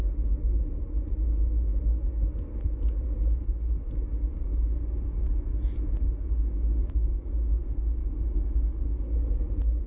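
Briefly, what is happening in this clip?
Wind buffeting the microphone of a moving bicycle, heard as a loud, steady low rumble with a lighter hum of riding noise above it and a few faint clicks now and then.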